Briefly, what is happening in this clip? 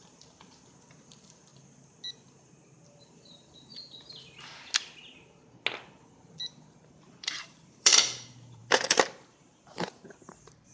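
Scattered clicks, clinks and knocks of handling and metal tools, about a dozen, irregularly spaced.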